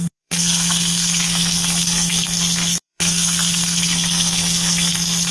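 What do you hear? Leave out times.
Onions and marinated shrimp sizzling as they fry in oil in a pan, a steady hiss broken by several short gaps.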